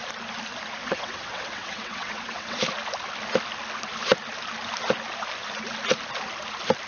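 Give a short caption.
A large cleaver shredding cabbage on a wooden cutting board.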